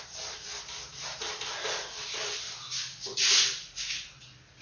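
Whiteboard duster wiped back and forth across a whiteboard, erasing marker drawing: a quick series of rubbing strokes, about three a second, with one louder stroke a little past halfway before it tails off.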